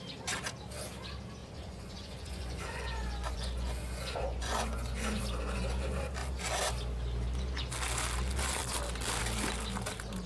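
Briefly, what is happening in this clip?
Handling noise while a person climbs with a phone in hand: rubbing and scraping of clothing and hands, scattered sharp knocks against wood, and a low rumble. Faint bird calls sound in the background.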